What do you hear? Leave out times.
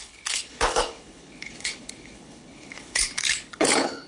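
Semi-automatic pistol being field-stripped by hand.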